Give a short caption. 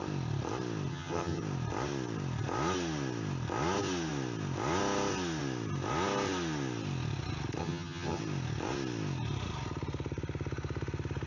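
KTM trail-bike engine swapped into a Honda CB100, idling steadily.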